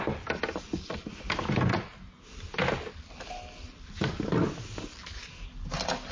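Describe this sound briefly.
Tangled jumper wires being pulled apart and handled: a run of irregular clicks and light knocks.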